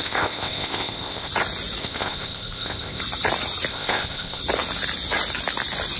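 A steady, high-pitched chorus of insects droning in summer woodland, with scattered light crackles and ticks, like steps or twigs on dry leaf litter.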